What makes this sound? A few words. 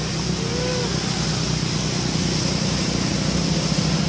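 vehicle engine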